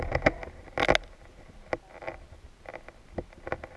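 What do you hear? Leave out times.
Muffled knocks, clicks and scraping picked up by a camera submerged under the ice, as it and the fishing lines bump about in the hole.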